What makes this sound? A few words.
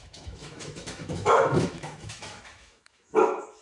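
dog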